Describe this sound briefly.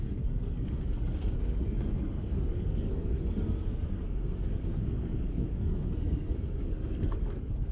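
Steady wind rush buffeting the microphone of a camera on a moving mountain bike, with the low rumble of the ride over a dirt singletrack.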